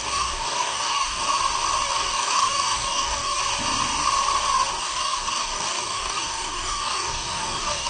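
Small 12 V DC motors driving a conveyor belt, running with a steady whine that eases slightly about halfway through.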